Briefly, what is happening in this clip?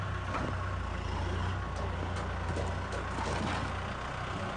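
Diesel engine of a farm tractor with a front dozer blade running steadily as it drives through loose soil, with a few short sharp knocks.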